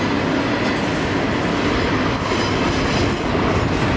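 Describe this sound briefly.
Double-stack intermodal freight train rolling past: a steady heavy rumble of the loaded cars with wheel clatter over the rail joints and a thin wheel squeal now and then.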